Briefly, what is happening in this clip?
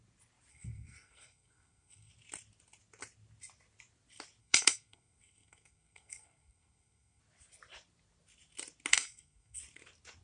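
Carving knife paring a wooden ladle: a run of short, separate slicing cuts.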